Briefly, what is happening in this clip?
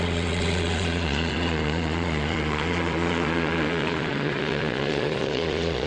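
Diesel locomotive engine running steadily close by, a loud deep drone with a low hum that dips briefly a few times, as it hauls a train of passenger coaches slowly through the yard; a few faint clicks from the wheels and couplings.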